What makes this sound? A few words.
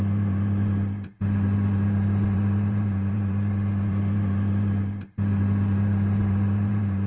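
drone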